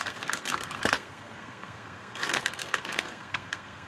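Plastic shredded-cheese pouch crinkling as it is handled and shaken out over a bowl, in two spells of sharp crackles with a short pause in the middle.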